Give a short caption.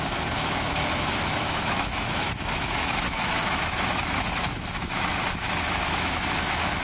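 Diesel engine of a crawler-mounted boring rig running steadily while it drills.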